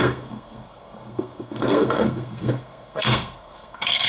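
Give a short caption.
K'nex plastic rods, connectors and gears being handled and snapped together.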